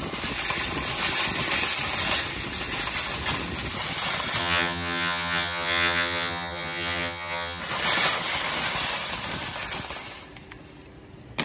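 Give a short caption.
Metal wire shopping cart rolling over rough asphalt, its wheels and basket rattling steadily.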